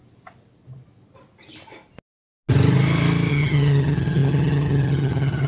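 A small commuter motorcycle's engine running close by as the bike rolls slowly up. It cuts in abruptly and loud after about two and a half seconds of near quiet.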